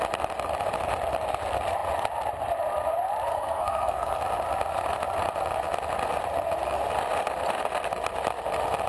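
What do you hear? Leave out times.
Radio-controlled car driving over gravelly asphalt, heard from on board: its motor whines, rising and falling in pitch several times as it speeds up and slows, over a steady rush of tyre and gravel noise.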